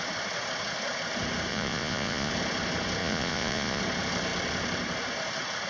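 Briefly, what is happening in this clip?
Six-cylinder diesel engine of a 1982 International S1954 bucket truck running steadily at idle, with no change in speed.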